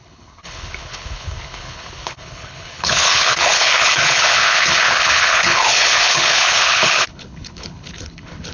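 Buffalo meat frying in a hot wok and stirred with a ladle: a steady sizzle with the clicks and scrapes of the ladle, much louder from about two and a half seconds in, cutting off suddenly about six and a half seconds in. After it, quieter gritty scraping of spice paste being ground by hand on a grinding stone.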